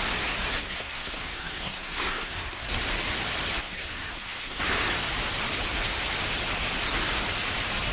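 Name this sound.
tablet speaker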